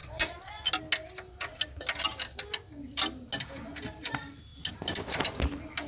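A steel spanner clinking and clicking against a bolt head on a tractor's crown-wheel and differential carrier as the bolt is worked: a run of irregular sharp metallic clicks that stops about a second before the end.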